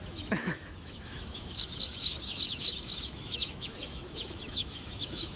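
A flock of Eurasian tree sparrows chirping as they crowd in to be hand-fed. Short, high chirps come quickly one after another and grow dense from about one and a half seconds in.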